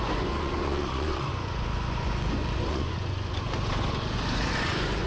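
Motor scooter riding along at a steady pace, its small engine running under a loud, steady rumble of wind and road noise on the microphone. The sound cuts out for a moment near the end and then carries on.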